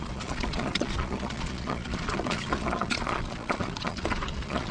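Electric scooter riding along an asphalt road: low wind rumble on the microphone and tyre noise, with frequent small clicks and rattles.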